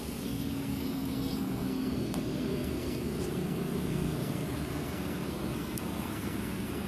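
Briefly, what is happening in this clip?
CNC router spindle motor whining over a steady machine hum, the whine sliding slowly and evenly down in pitch. A few faint clicks.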